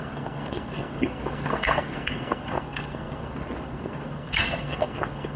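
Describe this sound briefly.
A man chewing braised kimchi and pork back ribs close to a clip-on microphone: irregular wet mouth clicks and smacks, with a few louder clicks spread through.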